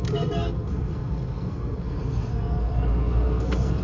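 Steady low rumble of a Tata Punch under way, its engine and tyre noise heard from inside the cabin. A brief, short sound stands out about half a second in.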